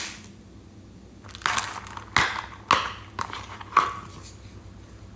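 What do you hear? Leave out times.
Hard plastic heart-shaped case handled and its lid snapped open with a few sharp clicks.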